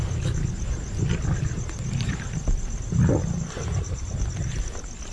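Several Asiatic lions growling in low, rough, irregular rumbles as they crowd and jostle over a spotted deer carcass. The louder growl about three seconds in is typical of lions competing for space at a kill.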